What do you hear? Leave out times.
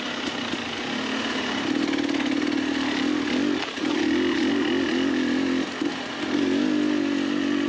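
2021 KTM 300 XC-W TPI's 300 cc two-stroke single-cylinder engine running through an FMF spark-arrestor muffler.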